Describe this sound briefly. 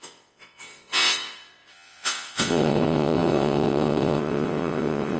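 A few light metal clinks and knocks.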